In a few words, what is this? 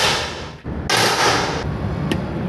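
shot sounds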